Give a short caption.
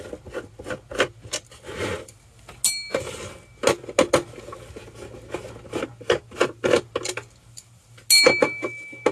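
Screwdriver backing small screws out of a hollow plastic toy Jeep body: an irregular run of small clicks and ticks from the bit and the plastic shell being handled.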